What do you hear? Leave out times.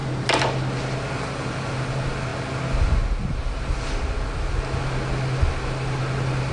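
Steady low hum of running shop machinery.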